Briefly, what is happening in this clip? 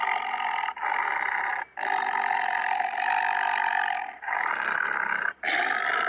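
Malayan tiger growling and roaring in a long, rough series of calls, broken by many brief, sudden gaps.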